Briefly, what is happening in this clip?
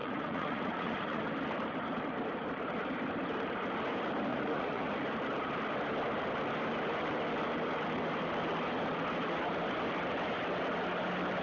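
Plastic Big Wheel tricycle rolling at high speed: a loud, steady noise of its hard wheels on the ground.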